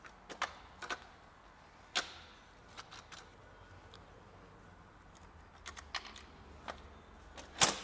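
Clicks and clunks of plastic and metal parts on a folding 1981 Honda Motocompo minibike being handled and set into place as it is unfolded: a few sharp knocks spread through, with the loudest clunk near the end.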